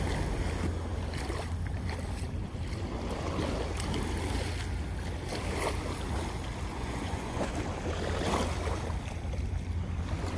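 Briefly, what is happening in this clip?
Sea water and wind noise over a steady low rumble.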